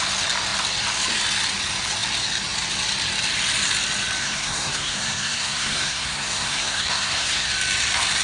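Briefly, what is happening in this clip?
Battery-powered toy steam locomotive running on a plastic track, pulling its wagons: a steady whir of the small motor and plastic gears, with light scattered clicking.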